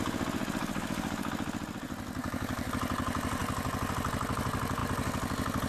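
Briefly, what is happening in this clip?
Tractor engine running with a fast, even throb.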